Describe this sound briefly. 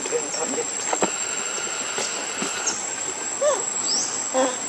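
Steady high-pitched insect drone.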